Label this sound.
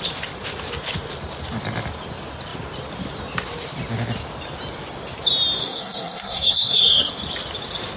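sheep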